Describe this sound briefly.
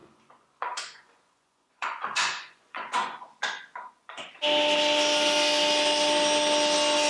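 A string of short rubbing and knocking sounds as the sliding table saw's fence and table are set.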